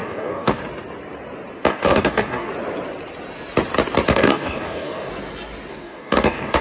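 Fireworks display: small aerial shells bursting in quick clusters of sharp bangs, one volley about every two seconds, with a fading rumble between the volleys.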